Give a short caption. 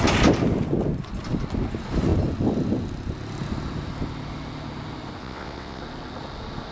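An emergency vehicle's siren wails, its pitch slowly rising, falling and rising again, over a low traffic rumble.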